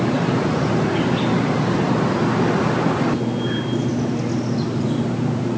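A steady low mechanical hum and rumble, with a few faint, short, high bird chirps above it. A little past halfway the high hiss drops away abruptly.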